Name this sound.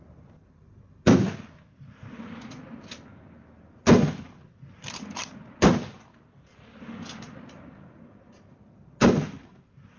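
rifle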